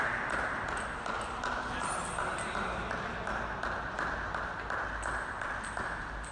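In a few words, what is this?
table tennis ball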